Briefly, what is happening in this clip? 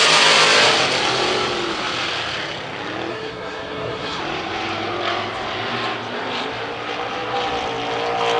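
Vintage-class dirt-track race car engines running hard at racing speed.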